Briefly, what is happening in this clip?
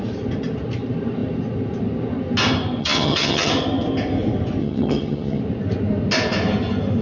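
Sharp metal clanks on steel window grill bars.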